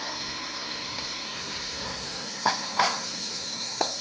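Single-burner biogas stove being lit by hand: a steady hiss of gas with short sharp clicks and scrapes at the burner, three of them between about two and a half and four seconds in.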